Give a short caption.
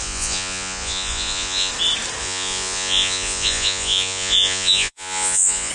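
Small birds chirping outdoors over a steady low rumble.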